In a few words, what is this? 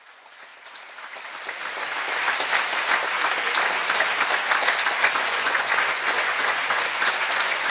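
applause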